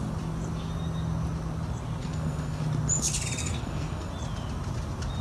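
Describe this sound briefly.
Small birds chirping faintly.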